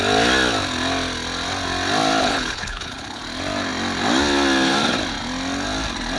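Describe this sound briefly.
Off-road enduro motorcycle engine being ridden hard, its pitch rising and falling again and again as the throttle is opened and closed.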